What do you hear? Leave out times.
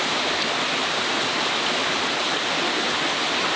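A small forest stream running over rocks, a steady, unbroken rush of water.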